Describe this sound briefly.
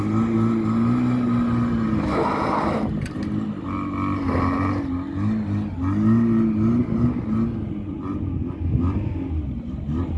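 Off-road 4x4 engines revving, rising and falling in pitch over and over.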